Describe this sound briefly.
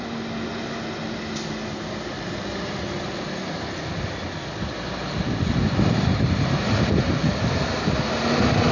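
Heavy trucks labouring up a road, their engines running steadily and growing louder as they approach.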